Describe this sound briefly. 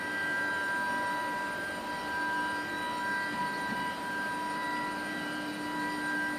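Long-bar induction hardening and tempering line running: a steady high-pitched whine of several tones over constant machine noise.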